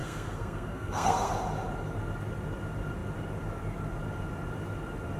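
A man's single short breath, a quick hiss of air about a second in, over a steady low room hum with a faint thin whine.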